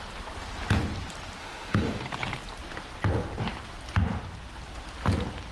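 Five sharp knocks, about one a second, from scrap iron fished out with a neodymium magnet being handled, over steady rain.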